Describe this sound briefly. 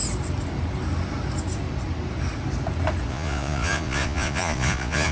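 Traxxas TRX-4M micro RC crawler climbing over rock.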